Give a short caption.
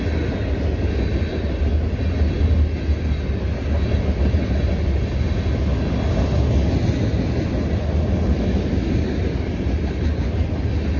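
Freight train cars rolling past at speed: a steady rumble of steel wheels on the rails with clickety-clack over the rail joints.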